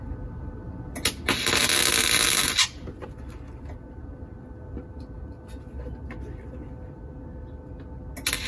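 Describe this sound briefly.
Electric arc welder tack-welding steel cross braces into a car's floor pan: three runs of crackling and sizzling arc.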